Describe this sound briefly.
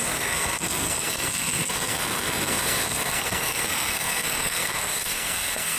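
Motorcycle riding over a rutted dirt track.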